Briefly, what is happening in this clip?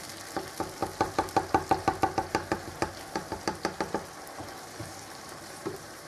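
Grated tomato and garlic sizzling in hot oil in a non-stick frying pan.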